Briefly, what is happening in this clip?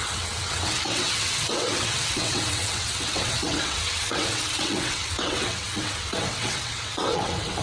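Minced pork frying in a steel wok while a metal spatula stirs it, scraping and knocking against the pan.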